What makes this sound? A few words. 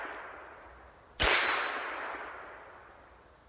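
rifle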